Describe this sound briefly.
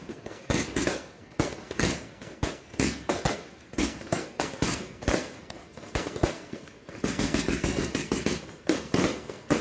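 Multi-shot consumer fireworks firing in rapid succession.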